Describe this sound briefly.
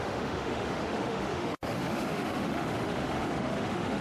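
River rapids rushing over flat rock ledges, with a small cascade spilling into a pool.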